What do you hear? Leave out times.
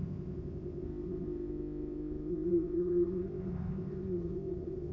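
ERJ-135's rear-mounted Rolls-Royce AE 3007 turbofan spooling up during engine start, heard from inside the cabin.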